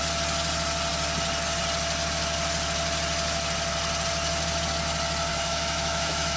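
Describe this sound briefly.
Rock buggy's engine idling steadily.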